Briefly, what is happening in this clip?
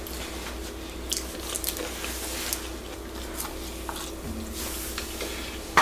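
Close-miked chewing of a mouthful of creamy shrimp and crab Alfredo pasta: scattered soft, wet mouth clicks and smacks over a faint steady hum.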